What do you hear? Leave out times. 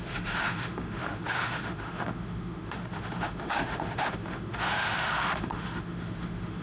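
Trading cards being lifted out of a box's card tray and handled, with faint scrapes and rubs of card on card and a few sharp clicks.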